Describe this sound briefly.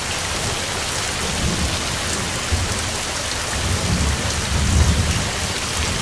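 Steady rain falling as an even hiss, with low rolls of thunder rising and fading several times.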